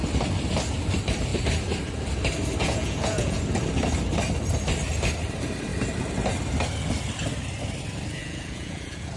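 Passenger train coaches rolling past close by: a steady rumble with the wheels clicking over the rail joints. The sound fades as the last coach passes and the train draws away near the end.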